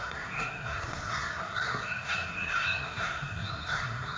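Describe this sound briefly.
Wild turkey gobbling among a dawn chorus of songbirds singing throughout.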